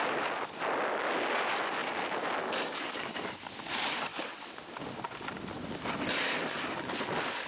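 Wind rushing over a handheld camera's microphone while skiing downhill, a loud uneven noise that surges and dips.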